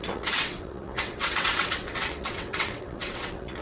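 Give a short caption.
A Rubik's cube being turned by hand during a solve: quick runs of small plastic clicks as the layers are twisted, with short pauses between the runs.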